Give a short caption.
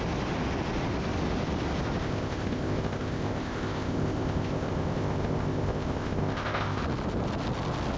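Kawasaki Ninja ZX-10R's inline-four engine running at steady high speed under heavy wind rush.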